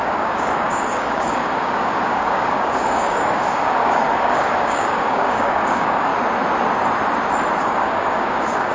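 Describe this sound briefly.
An insect, cricket-like, chirping: a near-continuous run of short high-pitched chirps at nearly the same pitch, with brief gaps. Underneath is a steady low rush of background noise.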